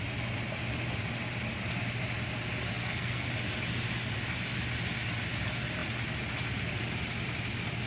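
Steady low hum with a faint hiss above it, the running sound around a model railroad layout with a train moving, with no distinct chuffs or clicks standing out.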